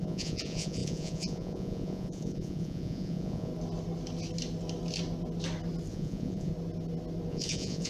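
Soft scuffs and light taps of raw dough circles being picked off a marble worktop and laid on a parchment-lined baking tray, in several small bursts over a steady low hum.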